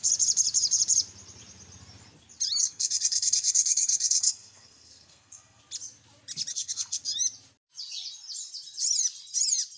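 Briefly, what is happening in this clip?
Sunbird (sogok ontong) singing in loud bursts of rapid, high-pitched twittering trills and chirps, with short pauses between bursts.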